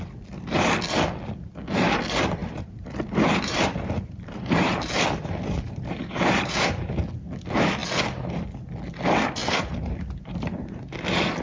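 Fingers squeezing and squishing a soaked, softened bar of pink soap in foamy water. It gives repeated wet squelches with crackling lather, about one or two a second.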